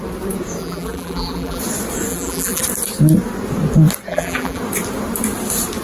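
Honeybees buzzing in a steady hum over an opened hive. A few sharp clicks and two brief knocks come about three and four seconds in, as the wooden frame is lowered back into the hive box.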